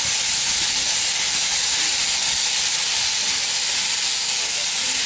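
Electric sheep-shearing handpiece, driven through a jointed overhead drive arm, running steadily as it cuts through the fleece: a continuous high hiss.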